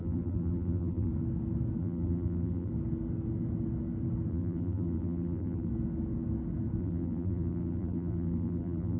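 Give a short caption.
Airliner cabin noise heard from a window seat during the climb: a steady, loud drone of engines and airflow with a low rumble and a couple of constant humming tones.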